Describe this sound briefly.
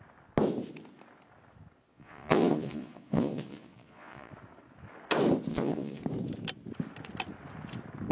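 Rifle shots from a firing line, about ten irregularly spaced cracks, each trailing off in an echo.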